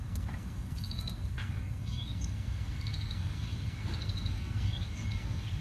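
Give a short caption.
Small birds chirping, many short high calls scattered throughout, over a steady low background rumble.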